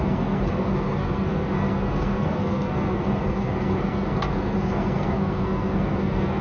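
Airbus A320 jet engine running at taxi power, heard from inside the cabin: a steady drone with a constant whine on top. A couple of faint clicks come near the end.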